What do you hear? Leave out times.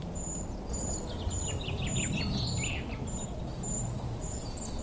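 Nature ambience.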